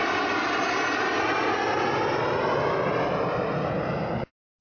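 Jet aircraft flying past, a loud rushing engine noise with a slowly sweeping, phasing tone. It cuts off abruptly about four and a half seconds in.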